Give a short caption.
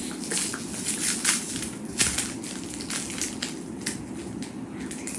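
Crinkling of a cellophane candy wrapper being twisted and pulled open by hand.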